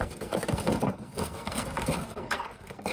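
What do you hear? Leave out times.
Action-figure packaging being opened and handled: cardboard box flaps and a clear plastic blister tray crinkling and crackling in a dense, irregular run of clicks and rustles.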